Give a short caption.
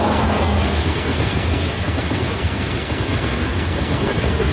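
Freight train of tank cars rolling past at close range: a steady, continuous rumble of steel wheels on the rails.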